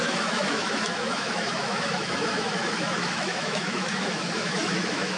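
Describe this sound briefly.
Steady rushing noise of water and wind.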